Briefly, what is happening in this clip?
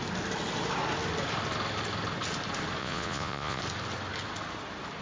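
Outdoor ambience with steady traffic noise, a faint low hum and a few soft knocks.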